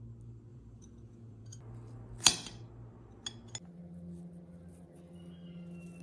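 A sharp clink on a porcelain saucer about two and a half seconds in, then two lighter ticks a second later as a knife cuts through a ma'amoul cookie to the plate, over a steady low hum.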